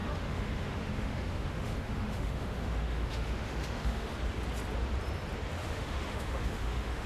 Kolon Pasealekua, Donostia, Gipuzkoa, Espagne - facing the ocean
facing the ocean wave and city sound
Captation ZOOM H6
Gipuzkoa, Euskadi, España, 26 May, ~12:00